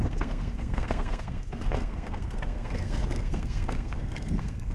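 Mountain bike descending a dry dirt trail at speed: tyres rumbling over loose dirt and stones, with a rapid, irregular run of rattles and knocks from the bike over the bumps.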